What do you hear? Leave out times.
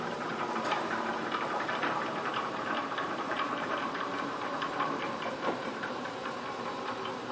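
Kent surface grinder running with a steady electric motor hum and whine. It is switched at its control panel with four sharp clicks of pushbuttons or contactors. After the third click the machine's sound turns rougher, with fine rapid ticking.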